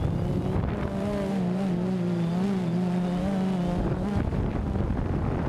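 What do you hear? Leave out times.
DJI Phantom 2 quadcopter's motors and propellers humming, heard from the GoPro on board, the pitch wavering as the motors change speed.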